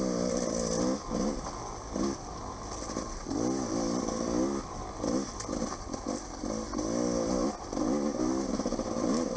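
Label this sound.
dirt bike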